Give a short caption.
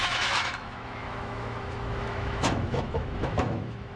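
Rollback tow truck's diesel engine idling steadily, with repeated metal clunks and rattles as side toolbox lids are opened and a steel floor jack is pulled out and handled.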